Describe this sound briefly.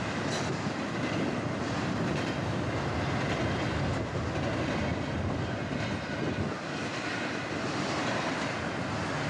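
Double-stack intermodal freight train rolling past at steady speed.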